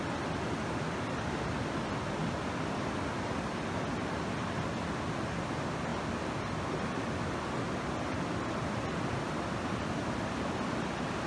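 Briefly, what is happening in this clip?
Mountain stream rushing over rocks and small rapids, a steady loud rush of water.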